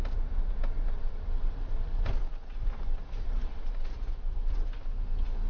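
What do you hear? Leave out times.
Motorhome engine and road rumble heard from inside the cab while moving slowly, a steady low drone with a few light knocks and rattles.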